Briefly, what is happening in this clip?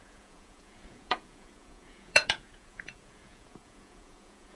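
A metal spoon clinking against glass dishes as strawberries are spooned from a glass bowl onto a glass plate: about six sharp, ringing clinks, two of them close together in pairs, over a steady faint hiss.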